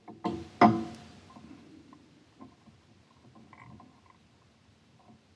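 A sharp knock with a short clatter of smaller knocks just under a second in, ringing on briefly, then a few faint scattered clicks and taps.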